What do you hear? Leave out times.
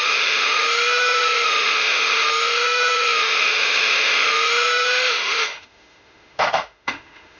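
Small cordless rotary tool running at high speed, grinding the bore of a 2.5 cc model diesel engine's cylinder; its whine wavers in pitch as the load changes.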